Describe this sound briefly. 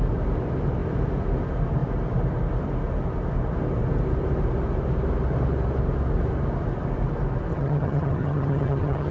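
Steady rumble of a car driving on an asphalt road, engine and tyre noise heard from inside the cabin.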